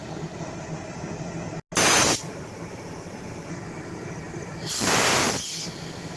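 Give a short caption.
Diesel shunting locomotive idling steadily while compressed air blows out from under its frame in repeated loud hisses.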